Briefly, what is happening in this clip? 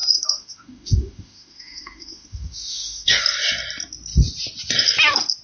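A person's breathy, voiceless laughter in several short bursts.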